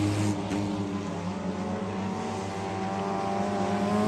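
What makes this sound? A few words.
race car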